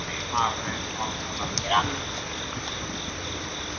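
A horse cantering on turf, its hoofbeats faint, with a few short vocal calls in the first two seconds over a steady high-pitched whine.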